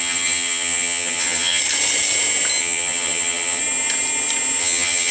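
Kabolite K970 RC hydraulic excavator's hydraulic pump running with a faint, steady high whine as the arm and bucket move, with a few light clicks.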